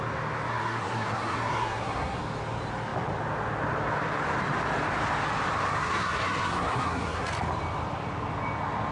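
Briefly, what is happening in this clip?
Vehicle noise.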